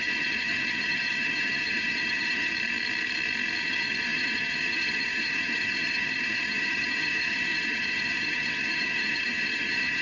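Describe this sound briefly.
Opened Quantum ProDrive LPS 105S hard drive running with its lid off: a steady high whine made of several tones.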